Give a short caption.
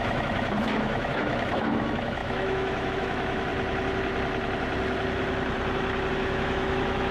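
John Deere compact diesel tractor's engine running steadily as it is driven up a ramp into a cargo trailer.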